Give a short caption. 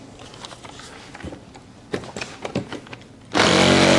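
Handheld cordless saw cutting through a motorcycle saddlebag lid, its motor whine wavering in pitch as it is worked along the line.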